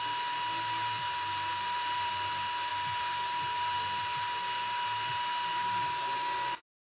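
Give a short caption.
High-speed spindle of a JewelPro jewellery CNC machine running steadily as its fine bit engraves a diamond-cut finish into a metal pendant blank: a strong high-pitched whine over a hiss.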